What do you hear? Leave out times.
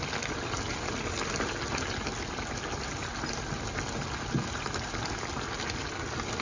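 Pulao rice and broth simmering in a nonstick pan on the stove: a steady bubbling hiss with a few faint clicks.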